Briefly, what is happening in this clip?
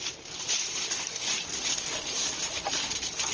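A horse's hooves shuffling and crunching through dry fallen leaves at a walk, a continuous rustle with irregular footfalls.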